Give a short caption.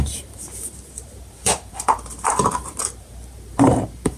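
Hands opening a hard plastic toy capsule: a string of irregular clicks, scrapes and knocks of plastic as it is unwrapped, pulled apart and handled.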